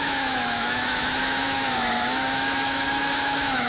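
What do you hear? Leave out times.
GEPRC Cinelog 35 FPV drone's motors and ducted propellers whining, picked up by the camera mounted on the drone itself.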